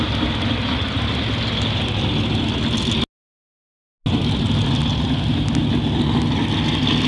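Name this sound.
engine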